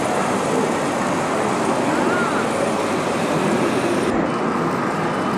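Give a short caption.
Steady din of a busy exhibition hall, many voices mixed with large-scale model steam locomotives running on the track.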